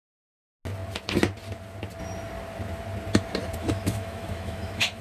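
Handling noise: a few sharp clicks and knocks as hands move a phone charger and its cable on a plastic switch board, over a steady low hum.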